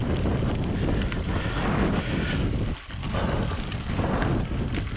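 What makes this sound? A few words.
wind noise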